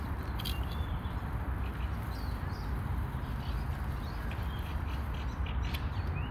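Songbirds chirping in short calls over a steady low rumble, with a few sharp clicks and knocks as wood and metal are handled at a smoker's steel firebox. About five and a half seconds in, the firebox door shuts with a knock.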